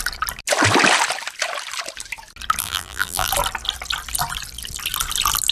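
Water splashing and dripping in aquarium fish tanks, in irregular spurts with a louder gush about half a second in, over a faint steady low hum.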